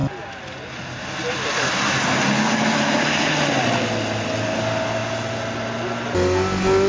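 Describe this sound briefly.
Rally car engines revving hard through snowy corners, one car after another, the engine note climbing and dropping with throttle and gear changes. The sound changes abruptly several times as one car gives way to the next.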